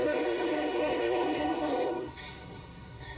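Freight locomotive's Nathan K3LA three-chime air horn sounding one long held chord, which cuts off about two seconds in. The train's rumble and rail noise carry on as it rolls through the crossing.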